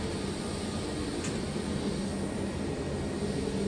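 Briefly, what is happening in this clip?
Jet engines of an Airbus A320-family airliner running at taxi power: a steady rumble and whine with a held low tone throughout.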